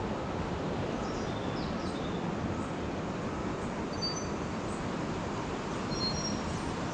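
Birds chirping, short high calls scattered through, over a steady rushing outdoor background noise.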